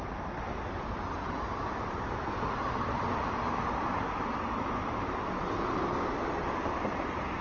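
Road traffic: cars driving past on a multi-lane road, a steady hiss of tyre and engine noise that swells in the middle as a couple of cars go by, then eases off.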